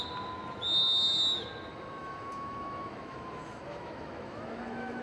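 Referee's whistle: one blast cuts off right at the start and a second short, shrill blast sounds about half a second in.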